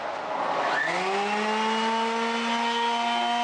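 Handheld power drill spinning up about half a second in, then running steadily at a constant pitch.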